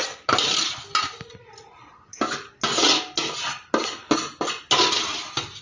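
Stainless-steel bowl and steel mixer-grinder jar clanking and scraping in a series of irregular strokes as soaked semolina is scraped out of the bowl into the jar.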